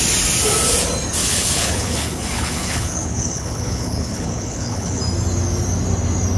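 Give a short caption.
NJ Transit commuter train of Comet coaches rolling slowly along the platform.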